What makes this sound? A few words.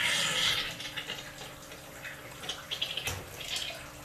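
steam hose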